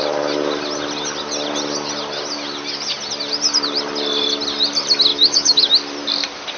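Many quick, high bird chirps and whistles, densest and loudest about four and a half to five and a half seconds in, over a steady low hum.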